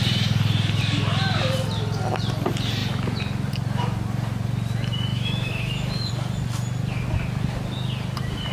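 A steady low hum, with faint high chirps over it and two sharp clicks about two seconds in.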